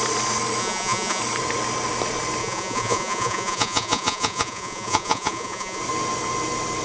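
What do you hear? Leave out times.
A wire whisk clicking against a stainless steel bowl as eggs and sugar are beaten by hand.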